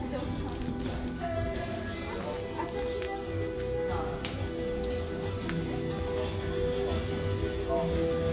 jefferson square, then soundgarden record shop
street sounds, soundgarden
Syracuse, NY, USA, 30 January, 02:08